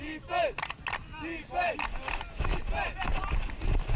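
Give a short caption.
Brief indistinct voices.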